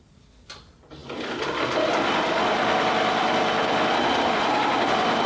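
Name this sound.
sewing machine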